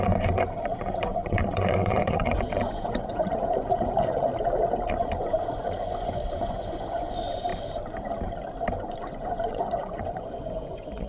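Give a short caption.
Muffled underwater sound heard through a camera housing.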